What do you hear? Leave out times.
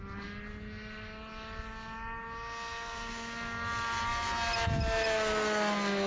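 A Seagull Boomerang RC trainer plane flying past under power.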